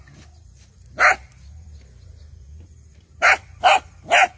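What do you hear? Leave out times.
A dog barking at a turtle, short sharp barks in clusters of up to seven with pauses between, some two dozen barks in all.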